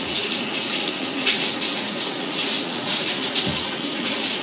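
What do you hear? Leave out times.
Shower running: a steady hiss of water spray.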